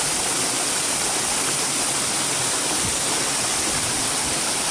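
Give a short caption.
Mountain stream rushing over rocks and logs in a narrow gorge: a steady, unbroken rush of water.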